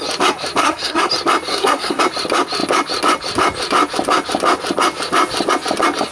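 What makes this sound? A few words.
bellows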